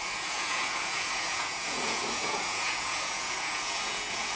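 Steady, loud roar and hiss of an oil well blowing out: oil and gas escaping uncontrolled from the wellhead of a drilling rig at very high pressure, heard from a screen's speakers across a room.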